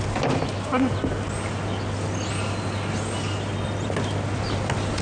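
A fishing magnet and its rope being handled as they come in: a sharp knock about half a second in, then a few lighter clicks. Faint bird calls sound between them.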